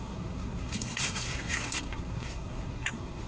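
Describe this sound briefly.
A person chewing and biting McDonald's french fries close to the microphone, with soft crunches and wet mouth clicks coming in irregular spells, a few of them louder. A steady low hum runs underneath.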